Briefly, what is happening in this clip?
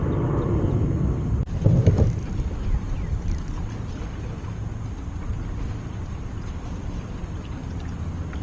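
Steady low rumble of wind on the microphone and water around a kayak hull, with a few light knocks and clicks from handling the rod and reel.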